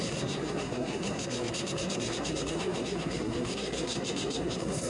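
Felt-tip marker scribbling on paper in quick back-and-forth strokes, several a second, a faint steady scratching as a patch is coloured in.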